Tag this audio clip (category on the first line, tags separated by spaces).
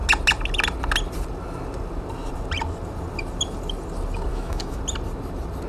Sound effects > Objects / House appliances
Blue-brand dry-erase-marker marker dry-erase foley squeak dry erase Blue-Snowball